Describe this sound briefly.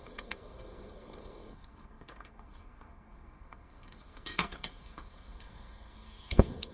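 Metal parts of an Optimus 99 camping stove clinking and rattling as they are handled: a few light ticks.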